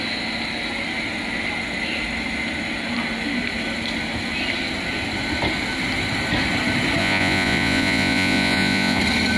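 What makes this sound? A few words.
electric train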